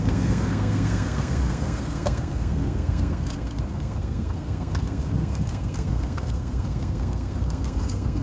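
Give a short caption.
Vehicle driving on rain-wet pavement: steady engine and road noise with the hiss of tyres on the wet surface.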